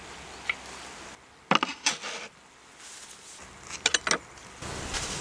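Knife and fork cutting a crisp croffle on a wooden cutting board: two short clusters of crunching clicks and scrapes, about two seconds in and again about four seconds in.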